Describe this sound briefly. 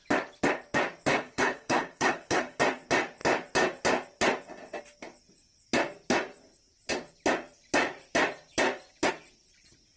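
Hand tool striking or cutting at a gutter during installation.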